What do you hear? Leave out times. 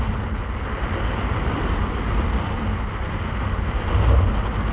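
Strong wind buffeting the microphone, mixed with water rushing, while windfoiling; the level surges and falls throughout.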